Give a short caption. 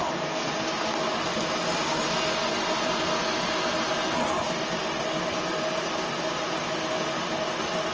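CNC lathe turning a metal workpiece.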